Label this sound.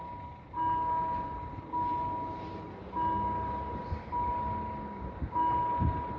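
crossing bell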